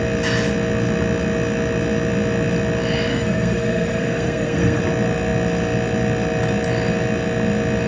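A steady hum made of two close, unchanging tones, with a few faint ticks now and then.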